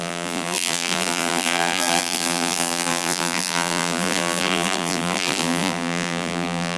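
Paper rustling and crinkling as a folded instruction leaflet is handled and unfolded, a flurry of sharp crackles starting about half a second in and easing off near the end.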